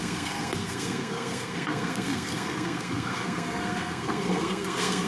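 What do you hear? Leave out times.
Fish cakes frying in a vat of hot oil.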